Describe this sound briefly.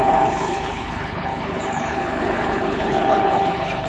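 Rescue helicopter flying overhead on its landing approach: a steady drone of turbine and rotor that swells and fades in waves as it passes.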